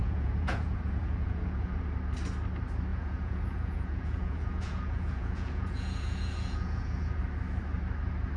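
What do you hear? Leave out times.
KiHa 40 diesel railcar's engine running steadily, heard from inside the driver's cab as the car moves into the depot.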